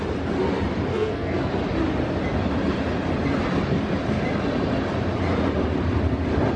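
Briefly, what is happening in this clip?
A train rolling past close by, its wheels clacking steadily over the rails with a continuous rumble.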